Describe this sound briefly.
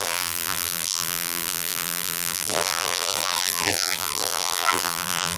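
Hands unboxing a taped cardboard mailer: tape pulled away and cardboard handled, with sharp taps and knocks.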